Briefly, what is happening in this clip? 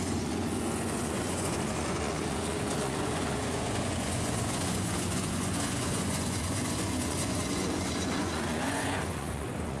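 Several dirt-track race car engines running at low speed as the cars roll past on a slow parade lap, their overlapping notes rising and falling in pitch as they blip the throttle.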